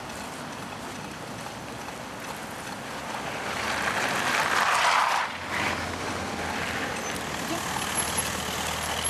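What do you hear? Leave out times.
Road traffic on a snowy street: the steady noise of cars and engines.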